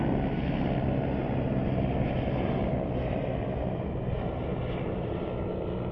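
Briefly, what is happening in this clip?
Distant highway traffic.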